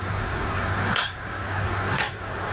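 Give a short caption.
Pressure flaking a Texas tabular flint preform with a copper-tipped pressure flaker.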